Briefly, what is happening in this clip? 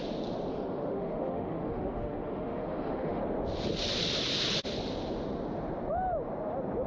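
Whitewater rapids rushing around and under a kayak: a steady low rumble of moving water.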